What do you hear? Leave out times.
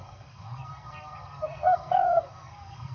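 Dove cooing.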